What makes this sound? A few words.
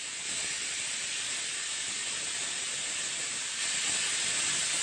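pressure cooker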